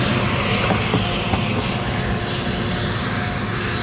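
Claas Jaguar 970 self-propelled forage harvester chopping triticale for whole-crop silage with its Direct Disc cutterbar header: a steady machine hum with a few held tones, and a couple of faint clicks.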